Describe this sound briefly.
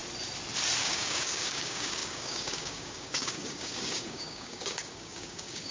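Outdoor ambience.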